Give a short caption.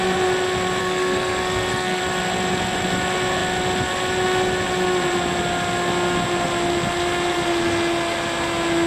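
Bixler 3 RC plane's electric motor and propeller whining steadily, heard close up from a camera on the plane over a rush of wind noise.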